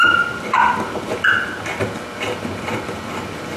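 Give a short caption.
Steel bolts and a hand hex driver clinking against an aluminum mold plate: a few light ticks.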